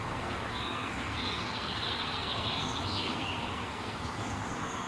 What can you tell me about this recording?
Soundscapes > Nature
Kraków, Las Wolski, Rezerwat Panieńskie Skały
The sound of the birds in the forest and airplanes in the sky. Some human noises in the background, even cars on the road.